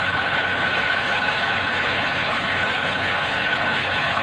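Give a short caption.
Stick (arc) welding with a rod electrode, laying weld beads on a steel plate: the arc runs continuously over a steady machine hum.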